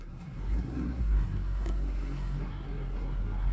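Toyota Corolla's engine and road noise heard inside the cabin while driving: a steady low drone.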